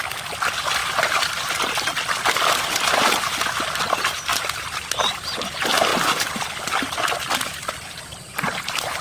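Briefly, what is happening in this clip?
Pond water splashing and trickling around a drawn-in seine net crowded with live fish.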